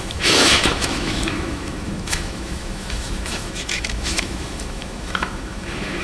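Papers being handled at a meeting table: a short rustle about half a second in, then faint scattered ticks and shuffles over low room noise.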